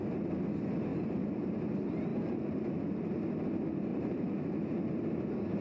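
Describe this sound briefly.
Airliner jet engines heard from inside the cabin during the takeoff roll.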